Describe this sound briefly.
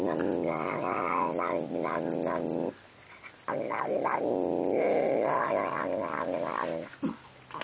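A cat growling and moaning with its face in a bowl of dry kibble as it eats.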